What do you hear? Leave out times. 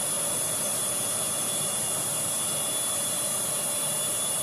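CNC plasma cutting machine's torch cutting a steel plate: a loud, steady hiss with a high whine.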